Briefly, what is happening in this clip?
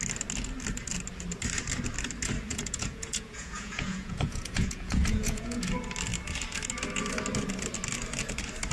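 Irregular small clicks and taps from handling tools and a laptop's bottom case during disassembly, such as a screwdriver working at the cover.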